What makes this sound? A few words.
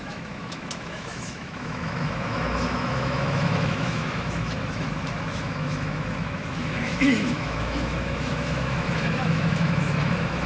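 bus engine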